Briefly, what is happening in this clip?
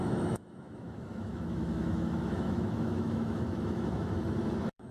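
Casagrande C6 drilling rig drilling with a down-the-hole air hammer: a loud, steady din of the hammer and its air blast over the rig's engine.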